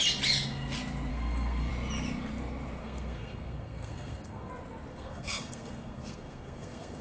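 A flock of rose-ringed parakeets flapping their wings and squawking, with loud sharp bursts about half a second in and again about five and a half seconds in.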